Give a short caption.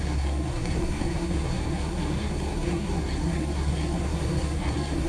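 Squarebody Chevy pickup's Gen IV 6.0-litre LS V8 idling steadily with a low, even note and no revving.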